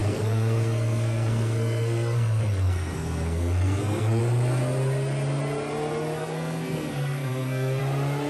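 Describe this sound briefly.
Turbocharged Honda S2000 four-cylinder engine running on a chassis dyno.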